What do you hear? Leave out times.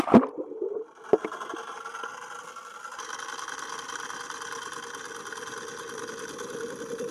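Muffled underwater sound picked up by a waterproof action camera submerged in a swimming pool.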